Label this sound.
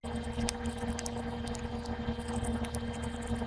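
knife trimming soil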